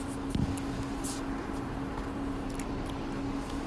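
Steady low hum under background noise, with one sharp knock about half a second in.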